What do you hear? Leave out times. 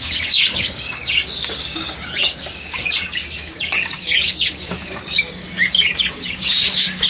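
A flock of budgerigars chattering: many short, high-pitched chirps and warbles overlapping without a break.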